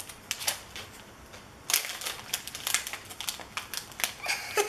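Freeze-dried Charleston Chew candy and its wrapper being handled by hand: a run of irregular, crisp crackles and clicks.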